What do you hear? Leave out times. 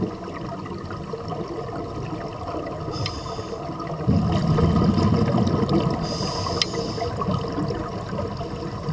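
Scuba regulator breathing heard underwater.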